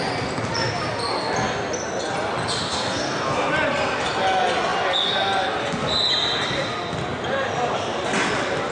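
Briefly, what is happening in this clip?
Basketball game in a gym: a basketball bouncing on the hardwood court, indistinct voices of players and spectators, and several short high squeaks, all in an echoing hall.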